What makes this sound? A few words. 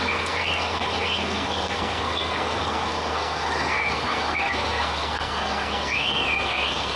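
bird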